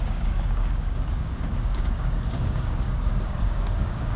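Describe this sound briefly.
A vehicle engine idling steadily with a low, even hum.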